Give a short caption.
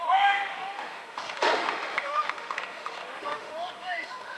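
Footballers shouting on the pitch in loud, drawn-out calls.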